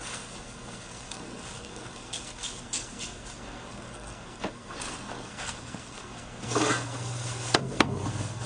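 Stall kitchen clatter over a steady low hum: light clicks and clinks of utensils and dishes. Near the end it grows louder, with a metal spoon stirring and knocking against a stainless steel bowl of frying batter.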